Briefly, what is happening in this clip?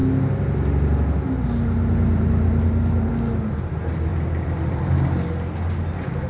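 A London bus's engine and driveline heard from inside the saloon while driving, the pitch rising, holding and falling several times as the bus accelerates, cruises and slows. Light clicks and rattles from the interior fittings come through now and then.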